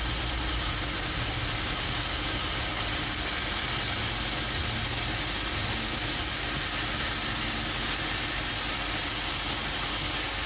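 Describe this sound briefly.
Sliced onion frying in a pan over a gas flame: a steady sizzle with a few sharp pops.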